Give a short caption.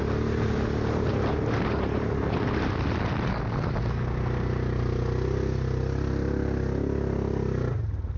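A vehicle engine running steadily at an even speed, with rattling and scraping over the hum.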